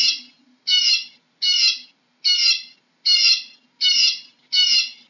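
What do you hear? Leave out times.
Eurasian bullfinch calling.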